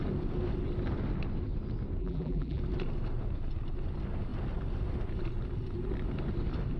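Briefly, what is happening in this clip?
Steady rolling and wind noise of a bicycle ride on city streets, with a constant hum and small rattles and clicks from road bumps.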